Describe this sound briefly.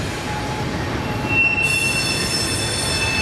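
Train wheels squealing on the rails over the rumble of a train rolling past.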